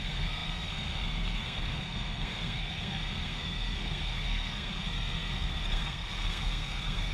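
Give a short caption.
Motorcycle running steadily under way, a constant engine drone with steady rushing noise, unchanging in level.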